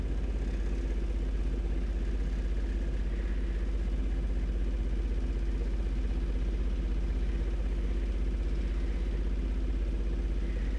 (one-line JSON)
{"title": "berlin: friedelstraße - the city, the country & me: generator", "date": "2014-07-25 01:51:00", "description": "sewer works site, generator, rattling hose clamp\nthe city, the country & me: july 25, 2014", "latitude": "52.49", "longitude": "13.43", "altitude": "46", "timezone": "Europe/Berlin"}